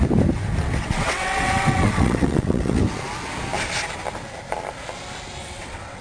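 Electric RC airplane's motor and propeller buzzing as it passes low overhead, the pitch dropping as it goes by, then fading as the plane flies off. A low rumble underneath drops away about three seconds in.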